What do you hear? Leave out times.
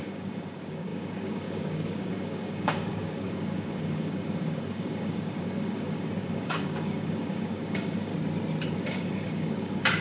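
Metal skimmer and spatula clinking and knocking against steel pans and trays, a dozen or so scattered strikes, over the steady hum of a commercial kitchen extractor hood.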